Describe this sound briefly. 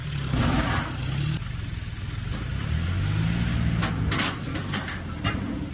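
Tractor diesel engine running close by, its pitch rising and falling as the throttle changes.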